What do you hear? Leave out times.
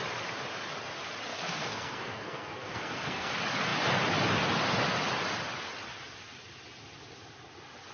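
Sea waves washing onto a beach.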